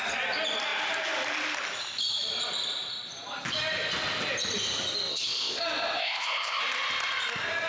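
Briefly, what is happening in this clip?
Basketball dribbled and bounced on a hardwood gym floor during a pickup-style game, among players' indistinct voices, all echoing in the gym hall.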